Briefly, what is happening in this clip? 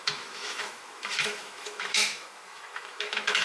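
Handling and fitting of a corrugated rubber air-intake hose onto the engine: irregular rustling, clicks and scraping of rubber against the metal fittings.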